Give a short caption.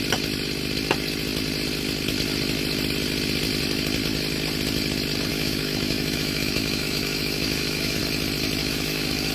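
Stihl MS 462 two-stroke chainsaw idling while a hammer drives steel-struck felling wedges into the back cut of a spruce.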